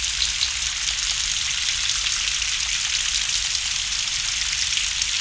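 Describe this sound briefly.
Steady gentle rain: an even, dense patter of drops with no thunder.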